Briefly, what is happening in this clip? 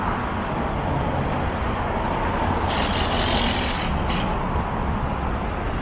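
Steady city street traffic.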